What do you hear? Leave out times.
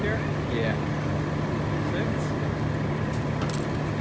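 A vehicle engine idling steadily, a constant low hum, with faint distant voices and a few sharp pops from a fully burning school bus.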